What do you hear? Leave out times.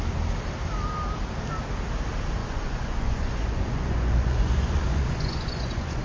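City street traffic heard from a bicycle: car engines idling and moving slowly past at close range.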